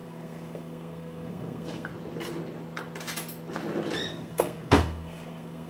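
Kitchen counter handling noises: scattered rustling and light clatter, a click, then a sharp knock about four and a half seconds in, the loudest sound. A steady low hum runs underneath.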